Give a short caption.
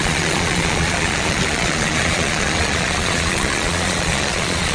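Steady rush of running water from a garden stream or small waterfall, unchanging throughout, with a faint steady low hum under it.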